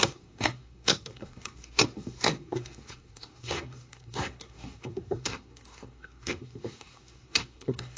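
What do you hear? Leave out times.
Foam-bead slime (floam) being stretched and squeezed by hand, making a dense, continuous crackling.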